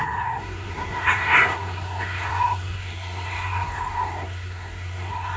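A cat yowling while held down for grooming, about five long drawn-out yowls, each rising and falling in pitch. Under them runs the steady hum of electric grooming clippers.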